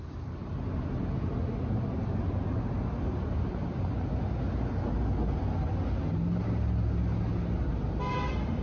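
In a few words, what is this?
vehicle engine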